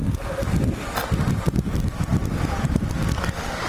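Bajaj Platina 100 motorcycle's small single-cylinder four-stroke engine running as it rides downhill, with wind rushing over the microphone.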